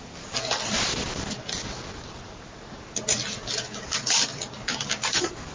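Pages of a paper Bible being turned: a soft rustle about half a second in, then a quick run of faint papery flicks and crackles in the second half as the pages are leafed through to find a passage.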